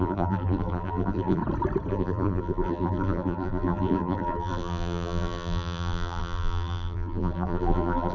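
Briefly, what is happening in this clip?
Scuba diver breathing through a regulator, heard underwater.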